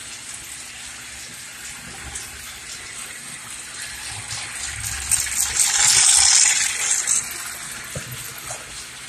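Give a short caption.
Toy steam-locomotive train set running around its track loop.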